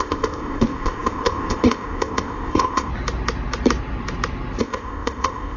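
Regular soft ticking: a stronger tick about once a second, with lighter ticks between, over a faint hiss.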